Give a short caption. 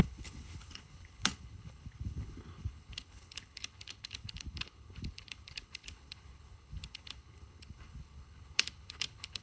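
Scattered light clicks and rustles from handling the corded electric tiller at its handle grip, with no motor running; the tiller has stopped working.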